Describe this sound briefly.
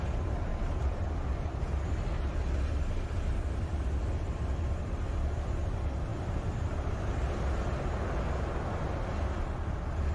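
Semi truck's MaxxForce 13 diesel engine pulling steadily at highway speed, heard inside the cab as a continuous low drone mixed with tyre and road noise.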